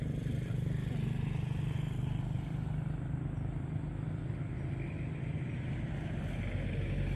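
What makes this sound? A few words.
motor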